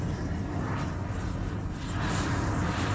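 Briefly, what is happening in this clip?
Gas blowtorch fed by hose from a gas cylinder, burning with a steady rushing flame.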